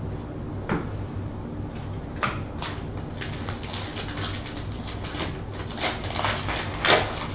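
Foil trading-card pack crinkling and crackling as it is torn open by hand, with the loudest rip about seven seconds in. A few sharp clicks of cards being handled come before it.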